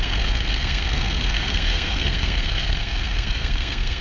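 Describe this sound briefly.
Motorcycle riding at road speed.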